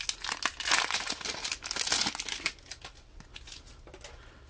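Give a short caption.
Foil Pokémon Celebrations booster pack wrapper crinkling and tearing as it is opened by hand.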